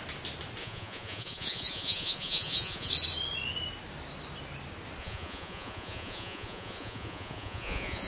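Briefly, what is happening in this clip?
Male olive-backed sunbird (sogon) singing.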